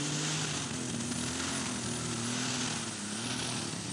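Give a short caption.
Light super stock pulling tractor's turbocharged engine.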